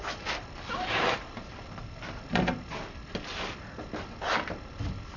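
Footsteps crunching on a thin, icy dusting of snow: a few irregular short scrapes, one longer one about half a second in.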